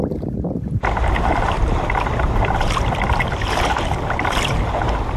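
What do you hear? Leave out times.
Small ocean waves lapping and slapping against a Hobie kayak's hull, with wind rushing over the camera microphone.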